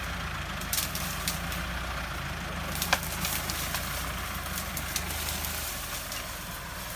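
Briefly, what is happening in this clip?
Massey Ferguson 385 tractor's diesel engine running steadily under load as it drags a tree over, with several sharp cracks from the wood and roots.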